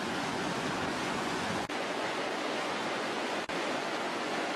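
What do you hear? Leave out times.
A waterfall pouring into a rocky pool.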